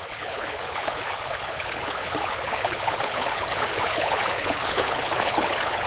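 Shallow muddy stream flowing and rippling: a steady rush of running water that grows a little louder.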